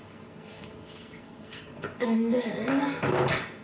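A woman's voice, briefly and without clear words, then a short, sharp noise about three seconds in that is the loudest sound, and a brief click at the very end.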